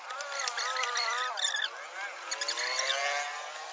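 A high-pitched voice, like a child's, calling or talking in two drawn-out stretches, with no low end.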